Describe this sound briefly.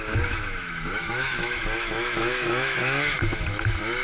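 Snowmobile engine running at low, varying revs while the sled is driven slowly up onto a trailer, its pitch rising and falling.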